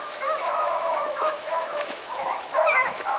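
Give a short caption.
A pack of rabbit hounds baying in the distance, many overlapping calls going on without a break: the dogs are running a rabbit's trail.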